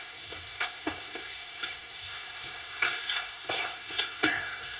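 Sliced onion and green capsicum sizzling in oil in a stainless steel pan while a spatula stirs them, scraping and knocking against the pan several times.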